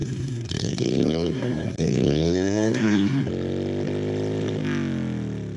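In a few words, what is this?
motorcycle engine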